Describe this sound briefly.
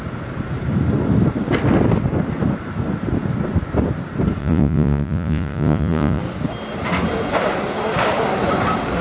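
Construction-site noise of heavy machinery running, with wind gusting on the microphone in swells and a few sharp metallic knocks.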